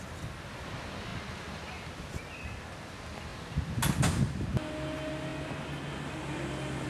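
Steady outdoor rumble of wind on the microphone, broken about halfway through by a short burst of loud thumping and crackling. After that, a steady low engine hum, with a few faint bird chirps.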